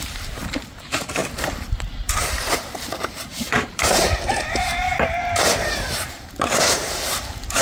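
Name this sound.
knocking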